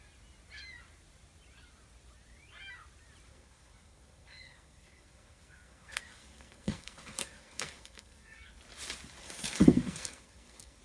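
Canada geese honking faintly now and then in the distance. A few sharp knocks come later, then one loud thump near the end, from moving through the fallen boards and junk.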